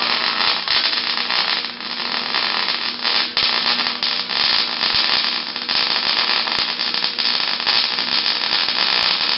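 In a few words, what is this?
arc welder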